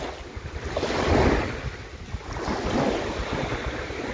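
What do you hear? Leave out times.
Small sea waves washing onto a sandy beach.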